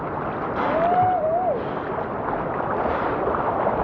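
Whitewater river rapids rushing steadily around the kayak, a dense wash of moving water. A brief wavering call from a person rises and falls about a second in.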